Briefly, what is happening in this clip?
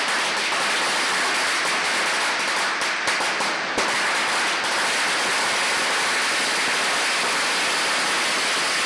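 A long string of firecrackers, a 20,000-cracker series, going off without a break: a dense, continuous rattle of bangs, very loud throughout.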